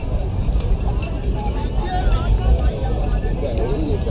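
Indistinct background chatter of several voices over a steady low rumble.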